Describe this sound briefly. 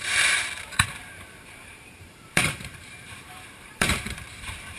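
Aerial firework shells bursting overhead. Sharp booms come at irregular intervals, about twenty in all.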